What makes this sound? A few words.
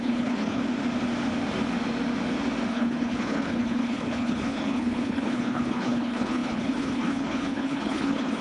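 jet engine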